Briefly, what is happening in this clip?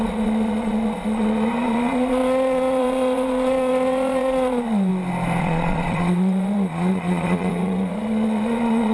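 Formula Student race car's engine heard from onboard, revving up under acceleration and dropping back as the car slows, several times over through a run of corners.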